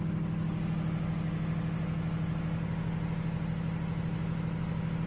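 Steady low machine hum, like an idling engine, with a fast even pulsing and no change in level or pitch.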